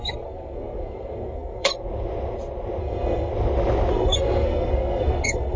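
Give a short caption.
Steady low outdoor rumble, broken by a few sharp clicks and short high peeps.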